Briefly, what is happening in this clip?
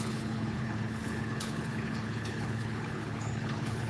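Heavy diesel engines of gravel dump trucks running with a steady low hum.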